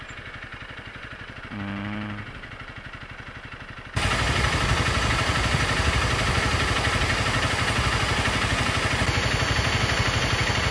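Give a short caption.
Motorcycle engine running at a low, even beat.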